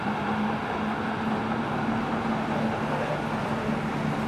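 Tram running close by: a steady electric hum over the rumble of wheels on rail. The hum drops slightly in pitch about three seconds in.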